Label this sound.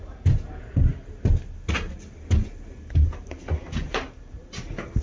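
footsteps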